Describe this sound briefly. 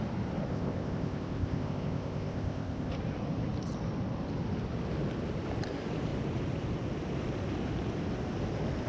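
Floodwater rushing over the rock ledges of a dam spillway, a loud, steady churning of white water as the reservoir spills over at capacity.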